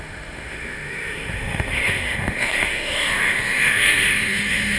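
Ski-Doo MXZ 600 snowmobile engine approaching across the snow, growing steadily louder, its pitch wavering as the throttle changes.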